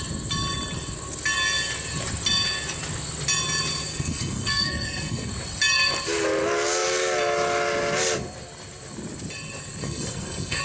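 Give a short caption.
Alco steam locomotive No. 11's chime whistle blowing the grade-crossing signal, two long blasts, a short one and a final long one, the signal for approaching a road crossing. Its bell rings steadily before and after the whistle, over the rumble of the locomotive and its coaches.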